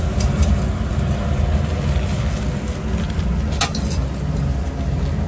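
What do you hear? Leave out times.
Charcoal grill fire burning under pork held in a wire grill basket.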